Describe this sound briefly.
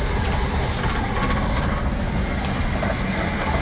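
Electric net hauler on a fishing boat running steadily, drawing a wet fishing net aboard over its metal rollers with a continuous mechanical rattle.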